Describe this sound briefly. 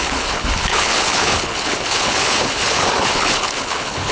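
A plastic bag rustling and crinkling as dry dead pine twigs clatter and crackle out of it into a cardboard box, with many small clicks.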